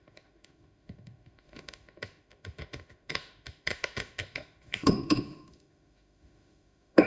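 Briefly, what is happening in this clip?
A metal whisk and spatula scraping and tapping in bowls as thick cream is mixed.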